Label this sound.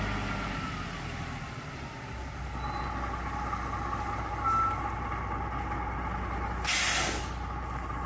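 semi truck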